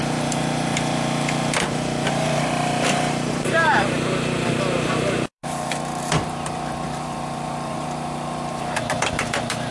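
Small engine of a hydraulic rescue-tool power unit running steadily, with sharp cracks and snaps of car body metal as the hydraulic cutter bites through the pillars. The sound drops out for a moment about five and a half seconds in, with a cluster of snaps near the end.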